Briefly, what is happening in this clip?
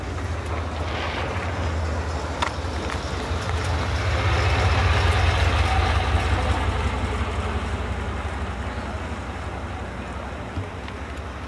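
Car engines rumbling, with a hiss of passing traffic above.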